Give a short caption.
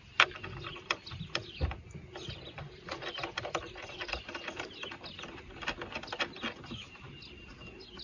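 Birds chirping, with clusters of small clicks and rattles from hardware being handled.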